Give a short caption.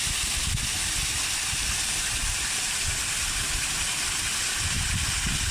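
Mountain stream and small waterfall splashing over rocks: a steady rushing hiss of falling water.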